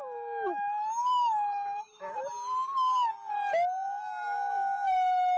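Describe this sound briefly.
Wolf howling: long howls held at a steady pitch, gliding up and down at their ends.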